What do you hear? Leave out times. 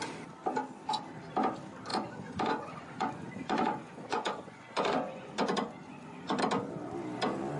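Two short spells of stick-welding arc crackle.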